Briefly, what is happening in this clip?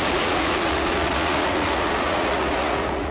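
Four Blue Angels F/A-18 Hornet jets passing overhead in diamond formation. The jet roar is very loud, and its pitch falls as they pass.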